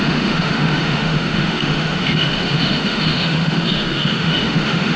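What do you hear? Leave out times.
Steady rush of churning whitewater rapids in a concrete whitewater channel.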